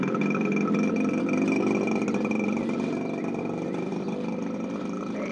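A motor vehicle engine running close by, with a steady rumble and a faint whine above it that slowly fade away.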